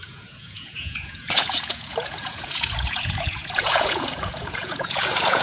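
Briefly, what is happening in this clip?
Water sloshing, splashing and dripping as a cast net full of fish is hauled up out of shallow lake water.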